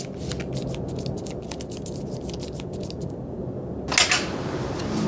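A deck of playing cards being shuffled by hand: a quick run of soft, even clicks for about three and a half seconds, then a single sharp tap on the table about four seconds in.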